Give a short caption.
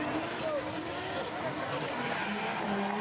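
Drift cars' engines revving, the pitch wavering up and down as they spin donuts, with tyres squealing on the asphalt.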